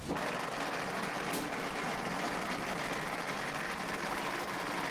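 Automatic wall-rendering machine running with a steady mechanical drone as its mortar hopper climbs the mast, spreading plaster on the wall.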